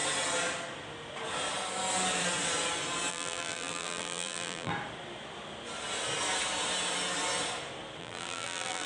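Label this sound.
ratchet wrench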